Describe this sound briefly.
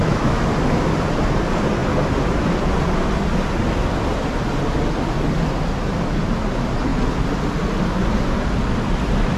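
Steady rush of flowing water from the river and falls, an even hiss that stays level throughout.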